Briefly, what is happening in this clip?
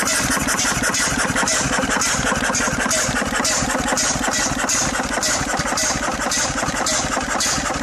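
7 HP Sunshine single-cylinder vintage stationary engine running steadily on its first run in 30 years, with an even, regular beat of firing strokes.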